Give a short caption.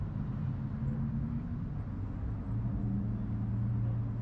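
Street traffic.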